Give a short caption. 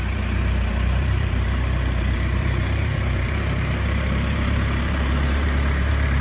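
Steady low drone of an idling engine, unchanging throughout.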